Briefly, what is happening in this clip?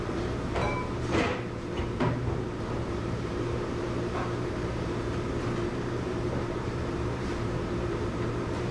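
Dishes, metal pans and plastic dish racks clattering and knocking against a stainless-steel sink as they are handled in a restaurant dish pit, over a steady machine hum.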